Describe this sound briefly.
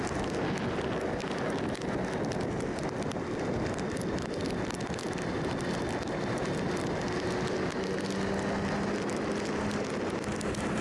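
Triumph Sprint ST 1050's three-cylinder engine running at a steady road speed under heavy wind rush on the microphone.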